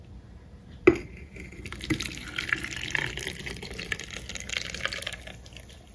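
Brine poured from a mug into a glass jar packed with cucumbers: a faint splashing trickle filling the jar, which begins after a light knock about a second in and tails off near the end.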